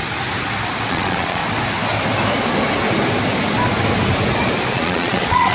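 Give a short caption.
Cold spring water rushing steadily over a spillway and churning into white water in a rocky channel below.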